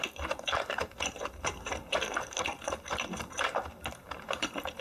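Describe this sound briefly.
Close-miked wet chewing and mouth sounds of someone eating steamed yellow stingray, a dense run of small sharp wet clicks.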